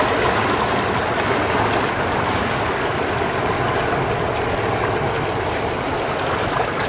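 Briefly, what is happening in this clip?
Gentle sea waves washing and lapping at the shore in a steady wash of water.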